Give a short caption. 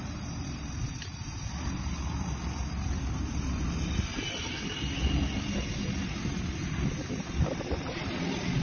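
Gas welding torch burning with a steady rushing hiss while aluminium is gas-welded onto an alloy wheel rim, over a low rumble.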